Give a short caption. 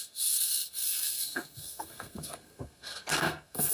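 Precision craft knife cutting a paper stencil on a cutting mat: quiet, irregular ticks and scratches as the blade pierces and draws through the paper.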